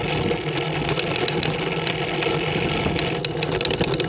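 A Scorpion trike's engine running steadily while riding along at road speed, with road and wind noise and a few sharp clicks in the second half.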